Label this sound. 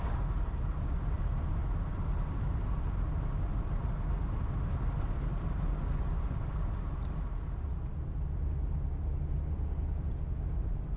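RV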